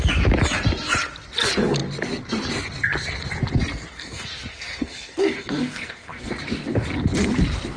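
Calves sucking milk from a teat feeder: irregular sucking and slurping noises with small knocks against the feeder.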